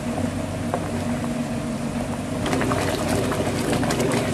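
Thick vegetable rice porridge bubbling and popping in a frying pan as it comes to the boil, stirred with a wooden spatula. The pops grow much denser about two and a half seconds in, over a steady low hum.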